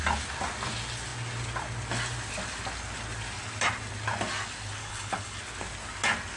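Slotted metal spoon stirring thick semolina and sugar in a steel pan on a lit gas burner, with soft scraping and small ticks. The spoon strikes the pan sharply twice, about halfway through and near the end; the second strike is the louder.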